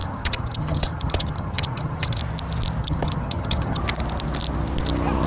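Footsteps and clothing rustle close to the microphone: irregular soft clicks and crackles over a low steady hum.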